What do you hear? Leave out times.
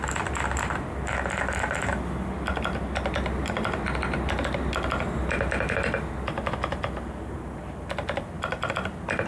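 Typing on a CIY Tester68 mechanical keyboard with clicky Outemu Blue switches: rapid runs of sharp key clicks in bursts with short pauses between them.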